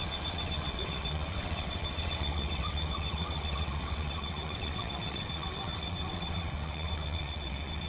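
Dawn countryside ambience: a steady, high-pitched pulsing trill and scattered faint bird chirps over a constant low rumble.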